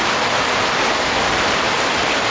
The sound of water streams, Bird calls, Below the bridge
Zoom H2n MS+XY